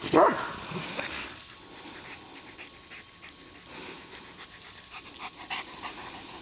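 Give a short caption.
A dog barking in short bursts.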